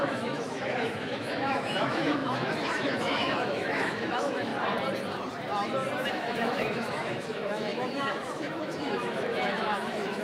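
Indistinct chatter of many people talking at once, a room full of attendees conversing, steady throughout with no single voice standing out.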